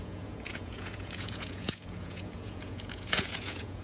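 Trading card pack wrapper crinkling and tearing as the pack is opened, in irregular rustles with a sharp click about two seconds in and the loudest rustle a little after three seconds.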